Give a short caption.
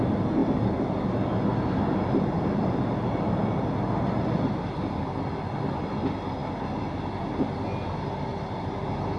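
VIRM double-deck electric train running at speed, heard from the driver's cab: a steady rumble of wheels on the rails with a few sharp clicks.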